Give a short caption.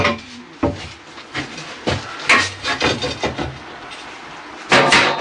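Knocks and clanks of steel acrow props and a timber plank being shifted and set against the ceiling.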